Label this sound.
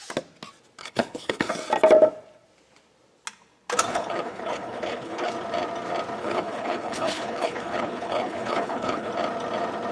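metal lathe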